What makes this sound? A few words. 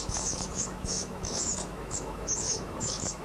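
nestlings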